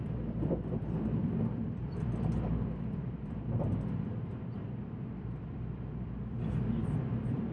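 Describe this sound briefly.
Electric train running, heard from inside the passenger car: a steady low rumble and hum with scattered clicks and knocks from the wheels on the track.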